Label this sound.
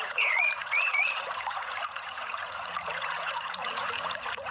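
flowing water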